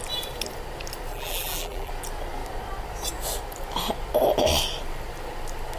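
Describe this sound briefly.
Close-up eating sounds: a hand mixing rice on a plate and mouth noises over a steady low hum.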